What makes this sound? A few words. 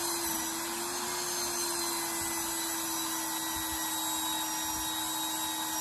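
drill press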